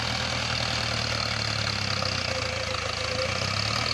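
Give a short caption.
Mahindra Arjun Novo 605 DI tractor's diesel engine running steadily under load while driving a Shaktiman rotavator puddling a flooded paddy field.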